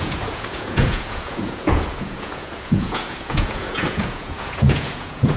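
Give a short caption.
Footsteps walking over a floor littered with paper and debris.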